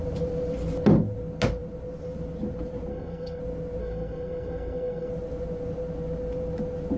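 A steady motor hum with two sharp knocks a little over half a second in, the first the loudest, then a short run of clattering knocks near the end.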